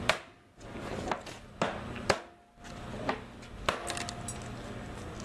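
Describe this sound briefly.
A hammer striking a hoop driver set against the steel hoop of an oak wine barrel, working the hoop along.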